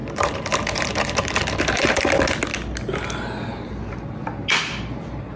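Ice cubes and a spoon clinking and rattling in a tall glass of iced coffee, a quick run of clicks lasting about two and a half seconds and busiest near the middle, followed by one short scrape a little later.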